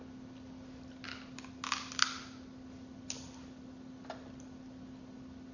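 Crab leg shell cracking and snapping as it is broken apart by hand: a few short, sharp cracks, the loudest two about two seconds in, over a steady faint hum.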